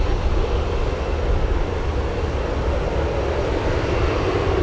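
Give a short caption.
Boeing 737-800 airliner on its landing roll after touchdown.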